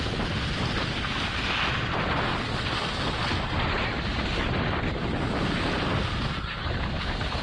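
Wind buffeting the microphone of a camera carried by a downhill skier: a steady loud rush with a deep rumble, mixed with the hiss of skis sliding over snow.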